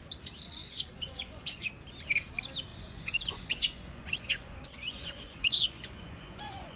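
A rapid run of short, high-pitched chirping calls, about a dozen, some swooping up and down in pitch, stopping about five and a half seconds in.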